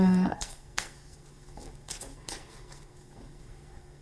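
Tarot deck being handled in the hands: a few soft, scattered clicks and rustles of the cards.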